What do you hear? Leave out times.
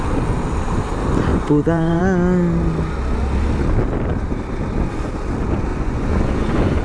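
Wind rushing over the microphone of a motorcycle ridden at speed, with the engine's steady low drone underneath.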